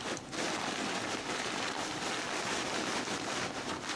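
Nylon cushion cover and the plastic air cells inside it rustling and crinkling continuously as a Vicair wheelchair cushion is lifted and handled by hand and air cells are pulled out.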